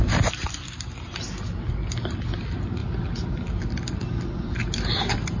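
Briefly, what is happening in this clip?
Keys and a key fob on a ring jingling in the hand, heard as light, scattered small clicks over a low steady rumble.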